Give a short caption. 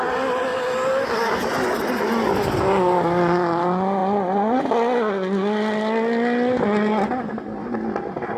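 World Rally Car's turbocharged four-cylinder engine at full throttle through a series of bends, its pitch rising and falling with hard gear changes, braking and acceleration.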